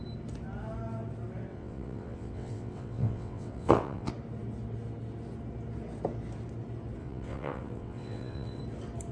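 Boning knife cutting and trimming fat from a beef inside round on a cutting board. The meat and knife knock on the board a few times, sharpest about 4 seconds in, over a steady low hum.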